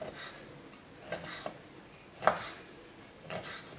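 Chef's knife dicing ham on a wooden cutting board: the blade knocks on the board in a handful of irregular cuts, the loudest about halfway through.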